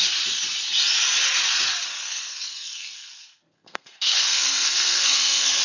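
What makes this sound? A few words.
power drill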